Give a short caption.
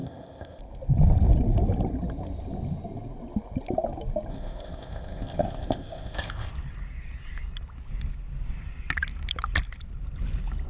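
Scuba regulator breathing underwater.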